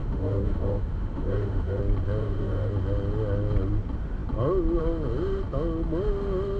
Hopi chanting on the radio, heading north on Route 160 towards Cameron
AZ, USA